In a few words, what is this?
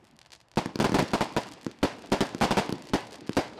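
firework cake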